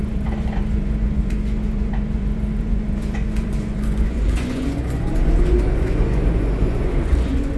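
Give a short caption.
Alexander Dennis Enviro400 MMC double-decker bus engine heard from inside the passenger saloon.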